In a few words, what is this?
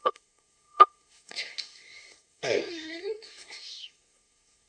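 Lego bricks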